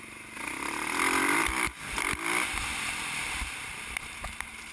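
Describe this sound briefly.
Dirt bike engine revving up and easing off again and again as the bike is ridden along a bumpy dirt trail. Frequent sharp knocks and rattles break in throughout.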